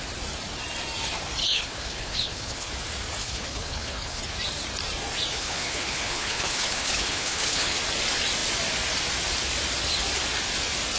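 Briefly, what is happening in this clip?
Steady hiss of ambient noise, like rain or running water, with a few short high chirps here and there.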